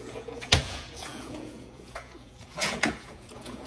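A sharp knock about three-quarters of a second in and a couple of softer knocks around three seconds in, as things are handled in a kitchen, over the rustle of a shirt brushing the phone's microphone.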